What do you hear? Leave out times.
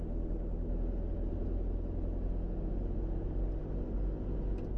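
Tatra 8x8 truck's diesel engine running under way, heard from inside the cab as a loud, steady low drone.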